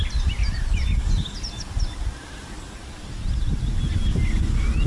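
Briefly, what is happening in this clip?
Wind buffeting the microphone in irregular gusts, with small birds chirping faintly in the background.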